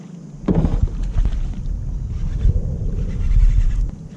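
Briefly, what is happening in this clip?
A largemouth bass blowing up on a walking topwater lure and splashing on the line.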